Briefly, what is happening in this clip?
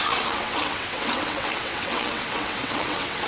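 Steady rain falling, an even hiss of drops.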